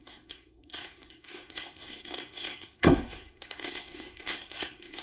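Hand-twisted wooden salt mill grinding salt over a bowl: a quick, scratchy crunching in rapid strokes, with one louder knock about halfway through.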